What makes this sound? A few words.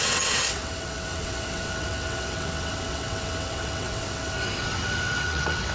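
power tool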